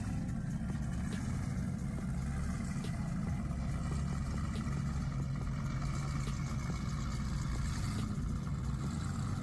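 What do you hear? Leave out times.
Powerboat engines running steadily at low, idle-like throttle: a deep, even rumble.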